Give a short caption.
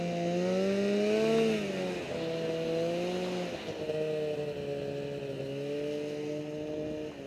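Snowmobile engine running under way, its pitch rising and falling as the throttle is worked.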